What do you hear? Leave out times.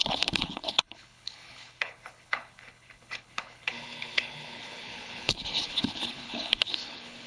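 Handling noise as duct-blaster pressure tubing and fittings are plugged in: rubbing, rustling and several sharp clicks and knocks.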